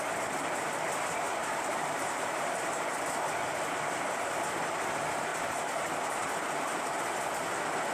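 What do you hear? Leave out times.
Steady, even rushing noise with no distinct knocks or tones.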